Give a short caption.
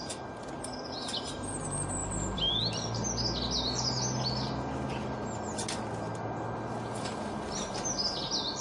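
Small songbirds singing.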